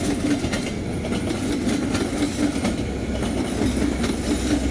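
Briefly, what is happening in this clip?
Passenger train passing at speed.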